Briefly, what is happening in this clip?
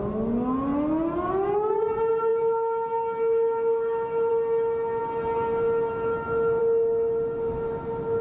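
A.C.A. P-15 outdoor warning siren winding up.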